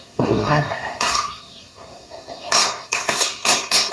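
A metal spoon scrapes thinned tomato paste out of a metal bowl, then a quick run of sharp metal clinks, about four a second, as the spoon knocks against the bowl to empty it.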